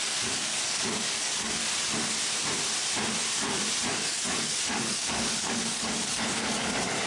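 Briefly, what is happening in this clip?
British Railways Standard Class 9F 2-10-0 steam locomotive working a goods train away with a steady rhythm of exhaust beats over loud steam hiss.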